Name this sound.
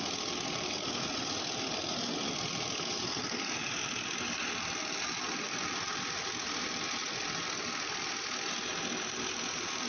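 extruder machine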